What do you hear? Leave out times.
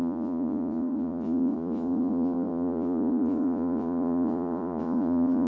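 A large Chau gong played continuously with soft mallets, building a sustained, shimmering wash of sound. A deep hum wavers and pulses underneath, and light repeated mallet strokes keep it going without a break.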